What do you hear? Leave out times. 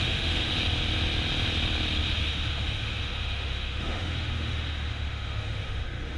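Sport ATV engine running as the quad is ridden, its pitch rising and falling with the throttle, over a steady rushing hiss.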